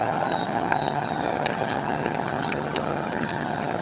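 Steady, even rumble of distant engine noise, with a few faint high falling chirps about half a second to one and a half seconds in.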